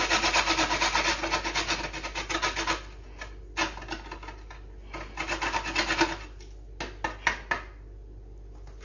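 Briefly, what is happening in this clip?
Whole nutmeg being grated on a small metal grater.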